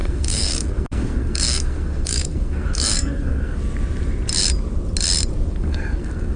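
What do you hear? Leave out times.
Spinning reel being cranked to retrieve a lure on an ultralight rod, its gears running with a ratcheting whir.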